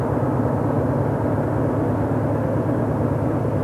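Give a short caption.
GE C44-9W diesel-electric locomotives working under power at the head of a double-stack freight train: a steady low engine rumble that slowly grows louder as the train approaches.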